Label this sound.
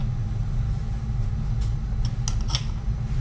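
wrench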